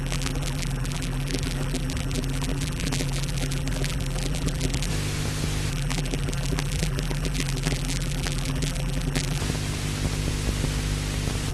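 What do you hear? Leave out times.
Steady electrical hum with even hiss over it and nothing else: the background noise of an old video copy with no sound of its own in this stretch.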